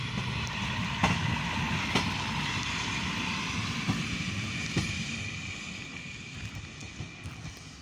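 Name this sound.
diesel railcar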